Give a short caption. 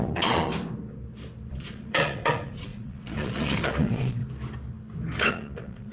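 Irregular knocks and clunks, well over a dozen, over a steady low hum.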